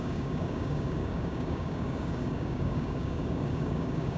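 Steady low rumble of a cruise ship's machinery and ventilation.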